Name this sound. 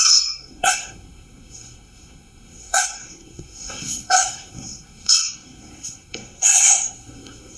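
baby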